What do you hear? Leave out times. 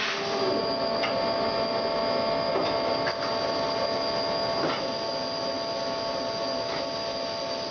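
Drilling unit of a Behringer-Vernet CNC sawing-and-drilling plant boring into a steel section: a steady machine hum with several fixed tones.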